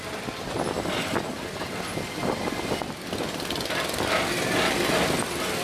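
Tomorrowland Transit Authority PeopleMover car rolling along its elevated track: a steady low rumble with occasional sharp clicks.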